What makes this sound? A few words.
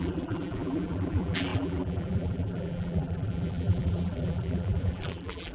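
knife chopping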